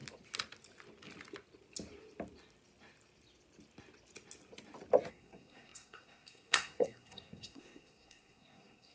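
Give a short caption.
Snow crab leg shells being cracked and picked apart.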